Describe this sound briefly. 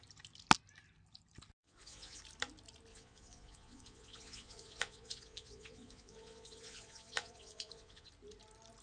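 Small bamboo water fountain running: a soft steady trickle and splash of water falling from bamboo spouts into a bowl of pebbles.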